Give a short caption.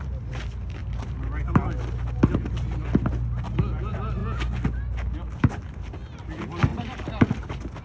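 Sounds of a pickup basketball game on an asphalt court: a basketball bouncing, sharp knocks and running footsteps, and players' voices calling out, too indistinct to make out.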